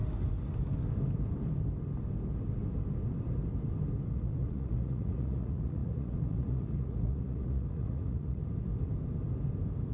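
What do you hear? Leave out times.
Embraer E175's twin GE CF34 turbofans heard from inside the cabin, spooling up to takeoff thrust with a faint rising whine.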